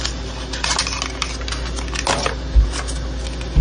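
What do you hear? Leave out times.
Hands unwrapping the paper packaging of an Apple Watch charging cable: scattered light clicks, taps and rustles of paper and cardboard.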